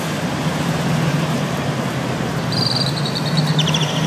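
Road traffic passing on a street, a steady rush with a constant low hum. A high-pitched, rapidly pulsing chirping trill starts near the end.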